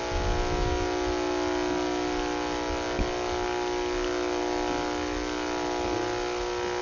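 A steady hum made of several held tones, unchanging throughout, with no speech.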